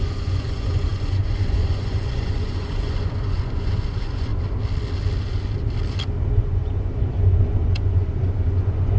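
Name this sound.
electric motor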